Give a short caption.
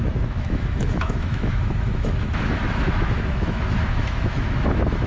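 Heavy wind buffeting the microphone of a camera on a road bike riding at about 20 mph: a steady, loud rumble and rush of air.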